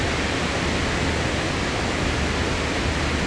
alt reddevitz: geodätischer festpunkt - the city, the country & me: geodetic survey marker
stormy afternoon, wind blowing through the trees, hikers and a car passing by
the city, the country & me: october 3, 2010
Middelhagen, Germany, 3 October 2010